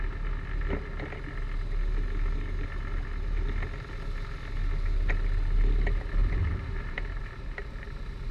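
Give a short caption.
ATV engine running at trail speed, a steady low drone that rises and falls with the throttle, with scattered knocks and rattles from the machine jolting over roots and rocks.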